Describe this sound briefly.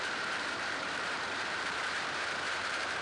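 Formula 2000 race car engine running steadily, loud and close, with a constant high tone over a dense noise and no revving up or down.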